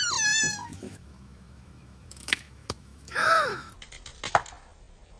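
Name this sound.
dog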